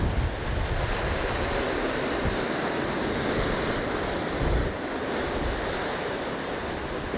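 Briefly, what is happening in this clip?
Sea surf breaking and washing against rocks below.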